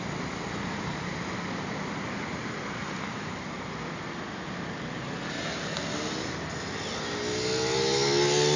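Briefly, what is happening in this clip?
Road traffic with a passing motor vehicle.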